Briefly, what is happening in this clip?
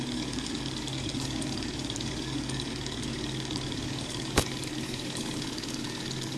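Small model Stirling engine with glass cylinders running steadily, its pistons and flywheel linkage making a light, even mechanical clatter.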